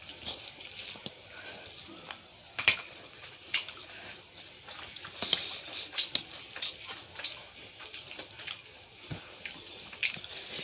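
Eating by hand: faint wet chewing and lip smacks, with fingers squishing and mixing rice and curry on plates, heard as scattered soft irregular clicks.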